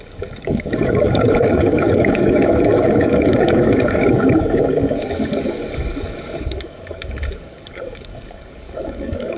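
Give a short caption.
Scuba diver breathing through a regulator underwater.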